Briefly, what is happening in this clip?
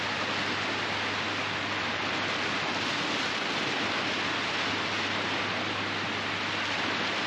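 Surf washing onto a sandy beach.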